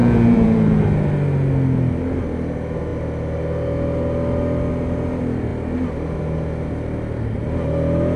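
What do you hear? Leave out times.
Honda Deauville NT650V's V-twin engine riding along.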